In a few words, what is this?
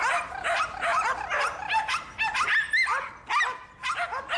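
dog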